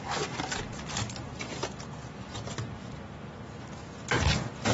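Foil-wrapped trading card packs rustling and crinkling faintly as they are handled, then a thump about four seconds in and a lighter knock just after as they are set down on the mat.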